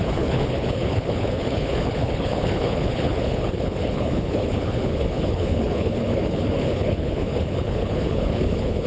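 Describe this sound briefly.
2011 Corvette Z06's 7.0-litre LS7 V8 running hard at track speed, mixed with heavy wind and road noise; a steady, dense sound with no breaks.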